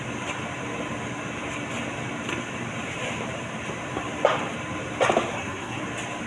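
Steady machinery hum, with a few short knocks and scrapes about four and a half seconds in from foam meat trays and steaks being handled on the cutting board.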